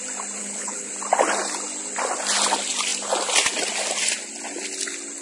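River water splashing in a few irregular bursts, the loudest around the middle, as someone moves through it.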